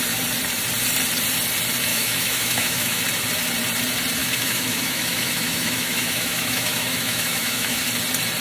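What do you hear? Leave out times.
Fiddleheads frying in a wok with a steady sizzle, stirred with a wooden spatula, with a few sharp knocks of the spatula against the pan.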